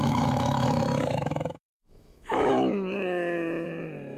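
A tiger's rough roar, about two seconds long. After a short pause comes a second animal call, a long smooth moan that falls in pitch and fades.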